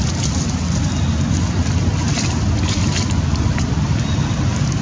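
Steady low rumble of wind buffeting the microphone, with scattered light crackles of dry leaves.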